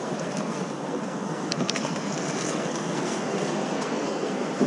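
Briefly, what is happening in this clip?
Steady rush of flowing river water at a rapid.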